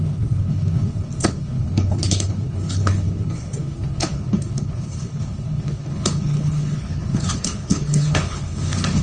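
Plastic-sleeved tarot cards being dealt and laid down on a table: scattered light clicks and taps as each card is set down, with a cluster of them near the end, over a steady low hum.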